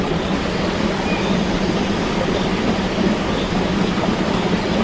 Zatolmin, Tolmin, Slovenia - Source of river Tolminka
Water from source of river Tolminka flowing in a stream, birds
Recorded with ZOOM H5 and LOM Uši Pro, Olson Wing array.
Slovenija, 31 May, 09:08